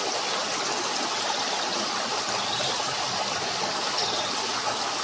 Soundscapes > Nature
Stream in Forest
Small Stream in a Forest
Liquid, Stream, Water